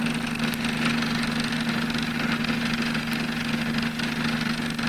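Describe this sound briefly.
Steady low mechanical hum with an even hiss over it, unchanging throughout.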